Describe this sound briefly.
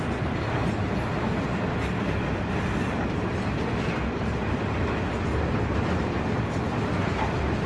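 Broad-gauge container freight wagons rolling past: a steady rumble of steel wheels on the rails.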